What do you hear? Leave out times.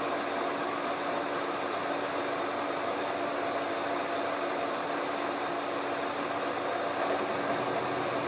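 Beaver VBRP turret milling machine running steadily, a chamfer cutter taking a light cut along the edge of thin ground flat steel to form a knife edge, with a high-pitched whine on top.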